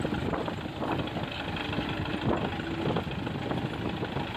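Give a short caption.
Tractor's diesel engine running steadily while pulling a tine cultivator through the soil, with wind buffeting the microphone.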